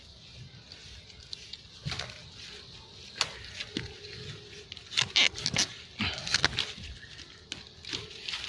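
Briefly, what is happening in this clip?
Leaves rustling and twigs snapping and cracking in irregular bursts as dense brush is pushed through and cut back.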